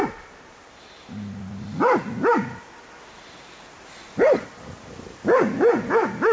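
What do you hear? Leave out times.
A German Shepherd barking again and again in short bouts of one to four barks with brief pauses between.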